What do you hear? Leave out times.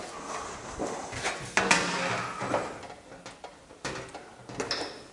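Manual sheet-metal box and pan brake bending a galvanized sheet-metal edge: metallic clanks and knocks of the brake's clamping and bending leaves.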